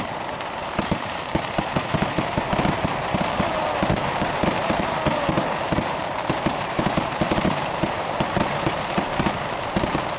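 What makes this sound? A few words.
fireworks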